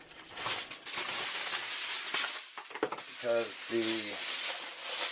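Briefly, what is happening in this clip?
Reynolds Wrap aluminum foil crinkling as it is drawn over a baking pan and crimped around the rim.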